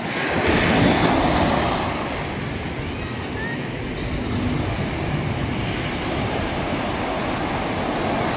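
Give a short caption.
Small ocean waves washing up on a sandy beach.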